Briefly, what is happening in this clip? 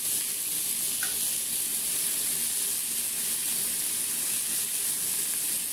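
Chicken breast fillets sizzling in a hot flat pan: a steady frying hiss.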